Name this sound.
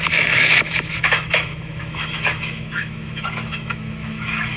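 clothing rustle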